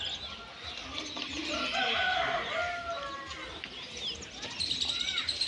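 Morning village birdsong: small birds chirping and calling throughout, with a rooster crowing about one and a half seconds in. Near the end a bird repeats a quick high chirp many times.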